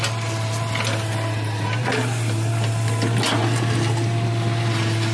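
L&T Komatsu hydraulic crawler excavator's diesel engine running steadily under load as it dumps a bucket of earth into a tipper truck and swings back to dig, with two sharp clanks, about one and a half and three seconds in, the second the louder.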